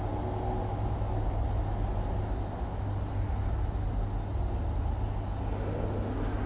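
Steady low rumble and hum of office background ambience, with no distinct events. A swell of noise begins building near the end.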